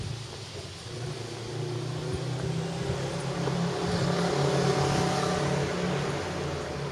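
A motor vehicle's engine passing, growing louder for about five seconds and then easing off.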